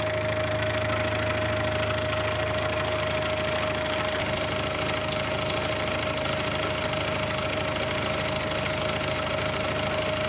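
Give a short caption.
Vertical milling machine running a two-flute high-speed-steel end mill that is cutting a slot in a steel block: a steady machine sound with one constant whine over the noise of the cut.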